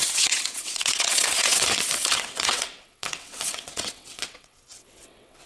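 Packaging being opened and handled, crinkling and tearing in dense irregular crackles for about three seconds, then a few scattered rustles.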